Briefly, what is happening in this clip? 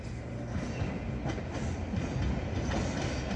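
EN57 electric multiple unit approaching and passing close by, its wheels clicking rhythmically over rail joints and growing louder as it comes near.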